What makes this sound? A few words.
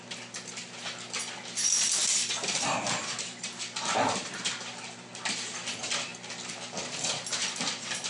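dog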